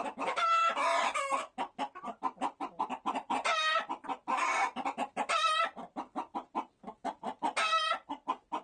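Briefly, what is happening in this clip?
A flock of chickens clucking rapidly and without let-up.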